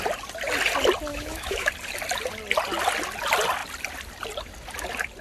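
Water lapping and splashing close by, in uneven washes about once a second, the sound of small lake waves at the shoreline.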